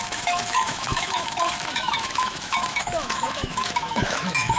Zongwe, Sinazongwe, Zambia - Cows go home...
returning home from Zongwe FM studio, i've a surprise encounter with a herd of cows being chased home by a boy... i rush to get out a recorder... and just about manage making a recording... though with some handling sounds...
here's a recording at Choma street market, where i discover the bells being sold by a trader...